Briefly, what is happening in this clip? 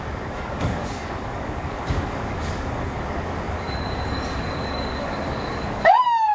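FDNY fire engine and ladder truck pulling out on a call. Their diesel engines run under the street noise.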